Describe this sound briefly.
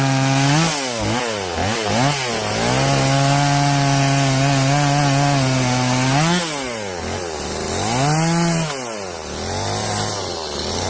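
Two-stroke STIHL MS180 chainsaw, running a replacement aftermarket engine, cutting through a log.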